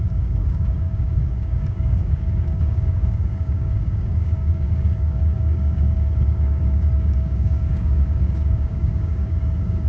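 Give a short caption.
Cabin sound of a Boeing 777-200ER rolling along the runway after touchdown with its spoilers raised.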